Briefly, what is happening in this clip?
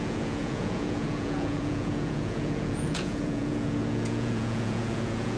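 Steady hum of an R160B subway car's air conditioning and on-board equipment, several low tones fading in and out.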